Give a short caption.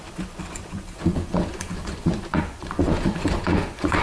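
Round rudder housing cover knocking and scraping against the kayak hull as it is lined up and worked into its recess: a run of irregular knocks and clicks.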